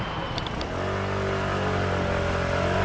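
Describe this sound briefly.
Road traffic noise with a faint steady high whine.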